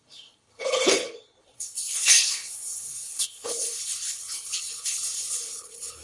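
Metal kitchenware clattering: a loud ringing clank about half a second in and a sharp knock a second later, then a steady hiss with a few light knocks.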